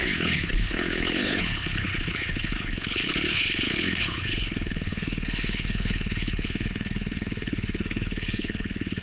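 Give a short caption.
Off-road motorcycle engine revving up and down again and again under riding, with knocks and clatter from the bike.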